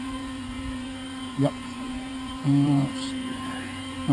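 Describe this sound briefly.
A steady low hum holding one even tone throughout.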